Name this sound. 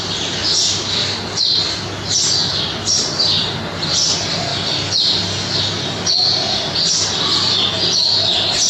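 pencil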